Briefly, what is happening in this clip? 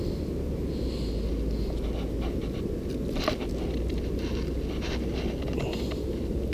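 Wind rumbling on the microphone, with a few faint clicks and scrapes as a hook is worked out of a freshly caught bass's mouth.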